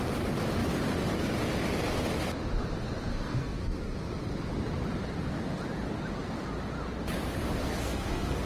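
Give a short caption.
Ocean surf washing up the beach as waves break, with wind buffeting the microphone.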